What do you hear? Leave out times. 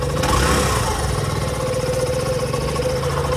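Hero Passion Pro BS6's single-cylinder engine idling steadily.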